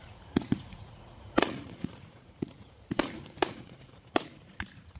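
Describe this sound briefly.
Fireworks firing: a dense barrage of rapid shots and crackle.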